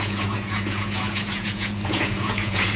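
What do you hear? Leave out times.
Clothes being washed by hand in a plastic basin of soapy water: continuous sloshing and splashing as the garments are rubbed and squeezed, with frequent sharp splashes. A steady low hum runs underneath.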